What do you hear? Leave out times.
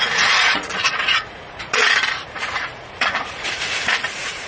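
Small tableware being handled on a metal camp table: clicks and knocks of a plastic food container's lid and a spoon in a steel mug, with rustling in between.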